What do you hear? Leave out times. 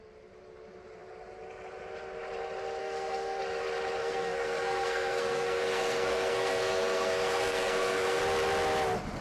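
JNR Class D51 steam locomotive D51 200 blowing a long, chord-like steam whistle as it approaches, louder as it nears.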